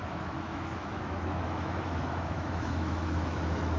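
Steady low rumble of background traffic noise, with no distinct events.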